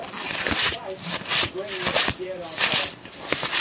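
Magic: The Gathering cards being flipped one by one through a freshly opened booster pack, a soft papery swish about every three-quarters of a second, under a faint mumbling voice.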